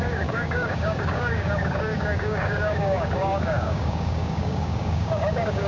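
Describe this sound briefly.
Republic Seabee amphibians taxiing on the water, their pusher-propeller piston engines making a steady low drone, with people's voices talking over it.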